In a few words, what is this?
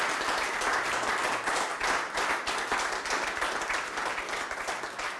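applause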